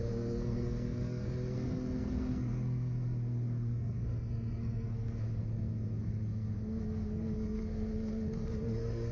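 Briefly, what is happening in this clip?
Yamaha MT-09's three-cylinder engine through a Scorpion full exhaust system, pulling steadily on the open road. Its pitch climbs slowly and drops back a few times at shifts or throttle lifts, over steady wind and road rush.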